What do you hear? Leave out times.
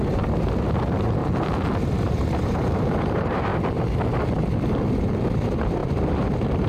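Steady wind buffeting the microphone, mixed with the running and road noise of a moving vehicle, loud throughout.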